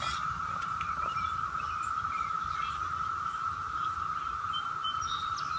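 Outdoor ambience: a steady, even high-pitched drone with a low background rumble and a few faint bird chirps.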